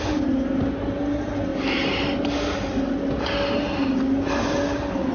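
Firefighter breathing hard through an SCBA face piece and regulator: a hiss on each inhale, about every two seconds, with faint clicks. A steady mechanical hum runs underneath.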